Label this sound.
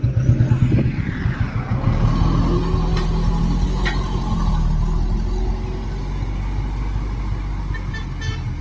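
motorcycle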